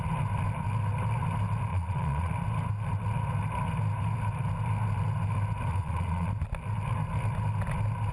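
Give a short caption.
Steady wind and road rumble on a camera riding along on a bicycle at about 20 mph, with many small knocks from bumps in the pavement.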